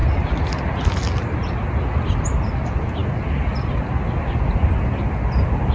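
Outdoor ambience: a steady, uneven low rumbling noise with a few faint, short, high bird chirps.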